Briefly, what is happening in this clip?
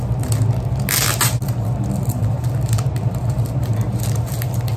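Scissors snipping and plastic wrapping being torn and crinkled as a taped parcel is opened by hand, in scattered short bursts.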